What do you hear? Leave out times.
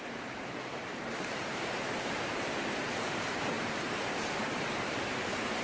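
Loud steady static hiss.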